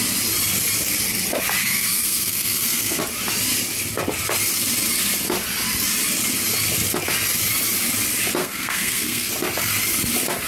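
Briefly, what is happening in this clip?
LEGO 9V train motor running along plastic LEGO track: a steady high-pitched whir with scattered sharp clicks.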